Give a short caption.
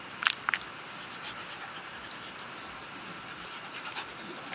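Two dogs play-wrestling, a puppy on its back and an older dog: panting.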